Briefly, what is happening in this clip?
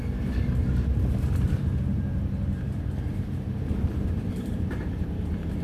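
Heuliez GX 327 city bus heard from inside the passenger cabin while under way: a steady low drone of the engine and running gear, with bursts of rattling and clatter from the body and fittings.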